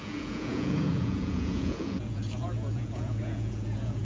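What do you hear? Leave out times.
A car engine moving off.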